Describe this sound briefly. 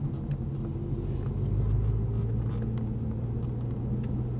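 A car's engine and tyre noise heard from inside the cabin while driving.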